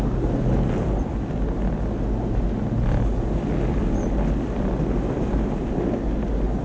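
Toyota FJ Cruiser's 4.0-litre V6 running steadily as it drives over a snowy dirt road: a constant low engine drone mixed with tyre and road rumble.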